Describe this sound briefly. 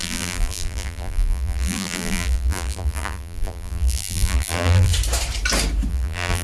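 Pencil scratching as cut lines are marked on a plywood board, with irregular clicks and light knocks from handling a ruler and tools, over a low steady hum.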